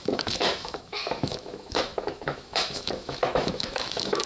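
A cardboard doll box with a clear plastic window being handled and turned over: a run of crackles, taps and scrapes.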